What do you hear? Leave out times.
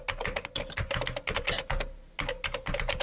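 Typing on a computer keyboard.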